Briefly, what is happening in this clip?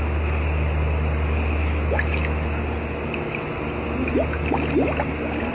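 Muffled underwater sound from a camera submerged in a swimming pool: a steady low hum under an even wash of water noise.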